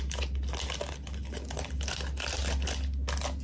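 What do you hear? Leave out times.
Thin plastic wrapper crinkling and crackling as it is peeled off a lump of soft clay.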